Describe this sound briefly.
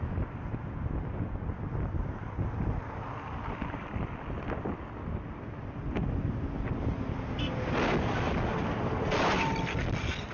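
Wind rushing over a riding cyclist's camera microphone.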